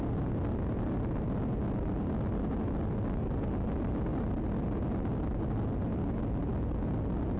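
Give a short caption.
Loud, steady rushing of a Boeing 737-800's CFM56-7B jet engines and airflow, heard inside the cabin during the landing roll-out on the runway.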